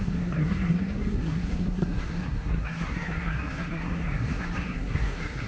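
Outdoor ambience of birds chirping and twittering in the trees over a steady low rumble.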